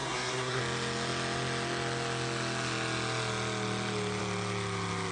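Light modified pulling tractor's engine running loud and steady, its pitch slowly sinking over the few seconds.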